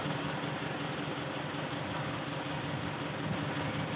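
Dump truck engine idling steadily, a low even rumble.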